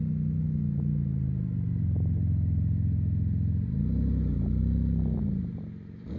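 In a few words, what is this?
sports car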